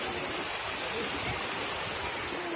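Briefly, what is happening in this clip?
Steady rush of falling water, as from a waterfall or cascade, with faint voices in the background.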